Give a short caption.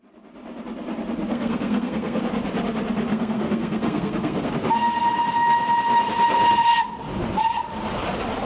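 Steam locomotive running with its train, the sound fading in and later fading out.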